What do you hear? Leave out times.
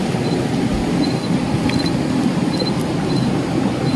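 Steady rush of river water, with a faint high chirp repeating in short groups and a few light clicks as the net is handled on the pebbles.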